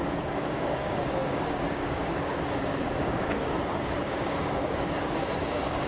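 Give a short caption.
Light rail car running along the line, heard from inside the passenger car: a steady rumble of wheels on rail, with thin high-pitched wheel squeal coming and going.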